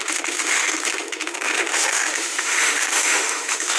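Aluminium foil tape crinkling and crackling as it is handled and pressed flat along a window frame: a run of small, irregular crackles and rustles.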